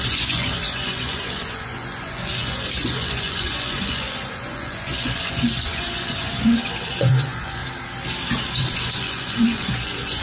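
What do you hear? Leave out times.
Bathroom sink tap running steadily while water is splashed up onto the face.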